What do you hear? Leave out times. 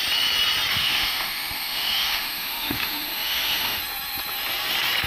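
Small electric drive motors and servos of an RC scale wheel loader whining, their pitch wavering as the machine drives and raises its loaded bucket.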